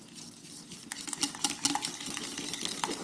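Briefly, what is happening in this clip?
Stainless steel wire whisk beating egg tart filling in a ceramic bowl, its wires clinking rapidly against the bowl.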